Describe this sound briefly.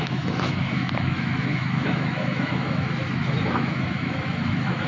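An engine running steadily: a constant low hum with a faint high whine over it.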